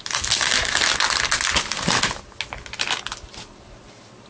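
A thin plastic packet crinkling as it is pulled open by hand and emptied of small metal SMA coax connectors. The crackling is densest over the first two seconds, then thins out to a few scattered rustles.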